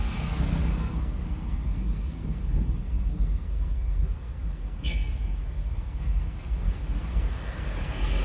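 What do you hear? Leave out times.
Interior sound of a Maruti Suzuki A-Star small hatchback driving in town traffic: a steady low engine and road rumble that swells several times as other traffic passes.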